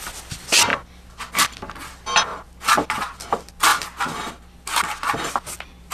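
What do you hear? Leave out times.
Metal speed square being set down and slid along 2x4 lumber while a carpenter's pencil scratches layout marks across the wood: about a dozen irregular short clicks, taps and scrapes.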